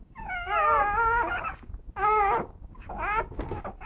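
Newborn puppies crying with high-pitched, wavering cries: one long cry about half a second in, then three shorter ones.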